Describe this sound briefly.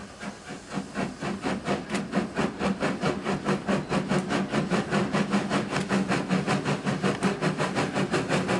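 Gresley V2 three-cylinder steam locomotive working hard.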